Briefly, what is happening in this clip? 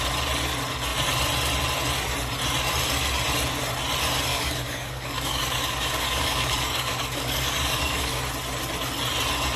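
Electric hand mixer running steadily, its beaters whisking egg batter in a glass bowl.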